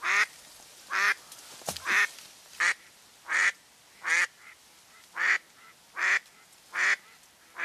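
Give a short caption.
Duck quacking.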